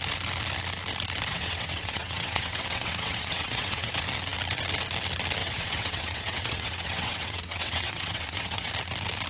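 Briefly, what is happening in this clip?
Consumer ground fireworks crackling and popping in rapid, continuous bursts.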